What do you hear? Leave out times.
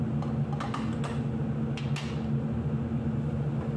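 Metal spatula scraping and tapping in a non-stick frying pan while vegetable and minced-meat filling is stir-fried, in many short, irregular clicks and scrapes.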